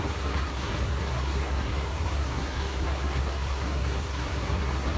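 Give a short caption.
Loud, steady drone of a military transport aircraft's engines heard from inside its cargo hold in flight.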